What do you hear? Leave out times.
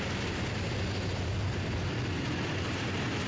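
Loaded log wagons of a freight train rolling past at close range, their wheels clattering and squealing on the track.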